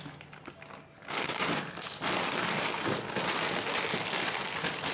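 Plastic courier mailer bag crinkling and rustling as it is handled and pulled open. It is quiet for about the first second, then runs in a dense, irregular crackle.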